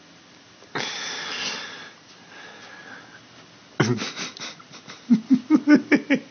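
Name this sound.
breathing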